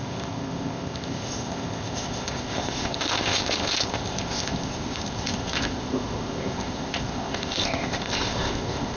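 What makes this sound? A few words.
plastic wrapper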